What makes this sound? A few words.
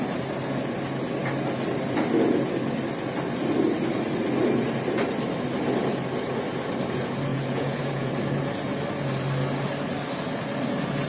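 crane engine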